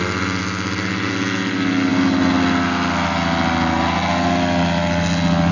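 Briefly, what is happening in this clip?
Paramotor engine and propeller running with a rapid pulsing beat.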